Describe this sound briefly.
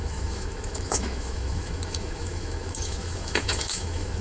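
A few small, sharp metallic clicks of watchmaker's tweezers and a screwdriver against the parts of an Orient 46941 automatic watch movement being taken apart.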